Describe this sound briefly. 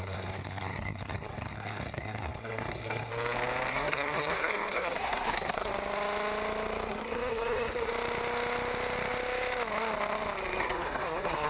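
IAME two-stroke kart engine heard onboard at race pace.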